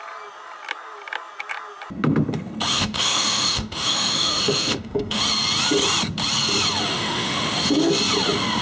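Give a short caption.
Makita cordless drill spinning a 3D-printed helix looper mechanism.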